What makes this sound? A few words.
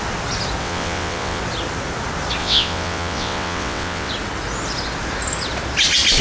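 birds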